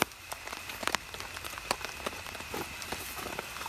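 Rain falling, with irregular sharp ticks of drops striking nearby surfaces.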